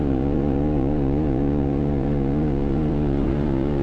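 Boat engine running steadily underway at cruising speed, its drone holding one even pitch.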